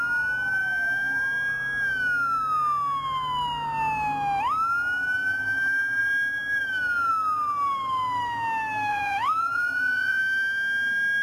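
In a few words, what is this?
siren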